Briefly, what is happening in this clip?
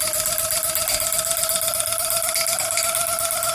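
Mamod Centurion model steam traction engine running with a fast, even chuffing beat while belt-driving a Blue Thunder generator, which gives a steady whine.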